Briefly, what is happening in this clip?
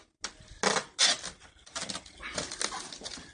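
A cardboard box being cut with hand shears: a run of irregular cutting and scraping noises as the cardboard flap is worked.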